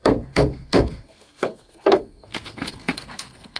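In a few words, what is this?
knocking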